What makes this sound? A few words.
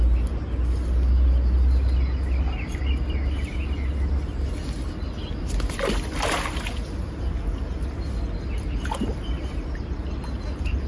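fish splash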